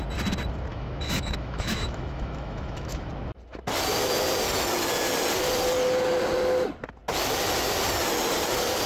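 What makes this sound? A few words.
table saw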